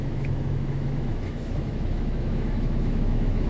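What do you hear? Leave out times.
Steady low rumble of a car's engine and road noise heard inside the cabin.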